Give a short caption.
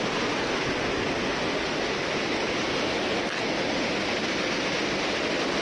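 Steady rush of a waterfall cascading into a narrow gorge below.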